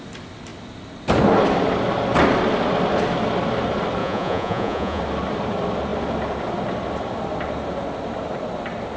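WMW FU 400x1600 milling machine starting up about a second in: its drive comes on suddenly, then runs with a steady mechanical noise, with a single clunk about a second after the start.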